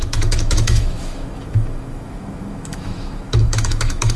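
Computer keyboard being typed on in two short runs of keystrokes, one at the start and one near the end, with a lull between.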